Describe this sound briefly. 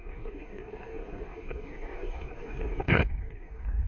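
Muffled underwater sound from a submerged camera among snorkellers: a steady rush of water with gurgling. It breaks off abruptly a few times, where the footage is cut.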